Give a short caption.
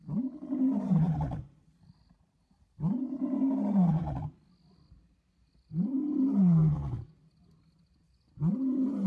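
Lion roaring a full bout.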